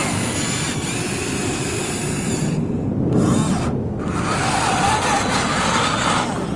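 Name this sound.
RC wheel loader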